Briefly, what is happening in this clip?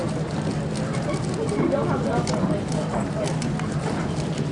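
Plastic 3x3 speedcube being turned by hand: quick, irregular clicks of its layers snapping round, over the steady murmur of a crowded hall.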